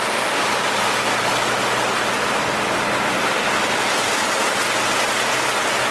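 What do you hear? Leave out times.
Steady rushing of floodwater flowing across a flooded street.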